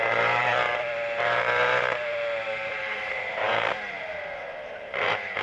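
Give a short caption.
Pair of McCulloch 87 cc two-stroke kart engines being driven hard, revving up in long loud pulls with rising pitch and cutting back sharply between them.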